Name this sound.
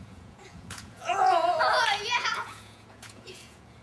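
human voice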